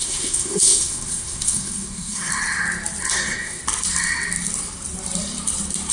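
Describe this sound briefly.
A ritual fire in a brick homa pit burning with a steady hiss and many small crackles.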